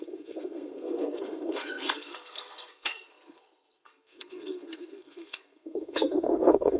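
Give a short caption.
Scattered metal clinks and jangling, with a few sharp clicks, as metal gear is handled.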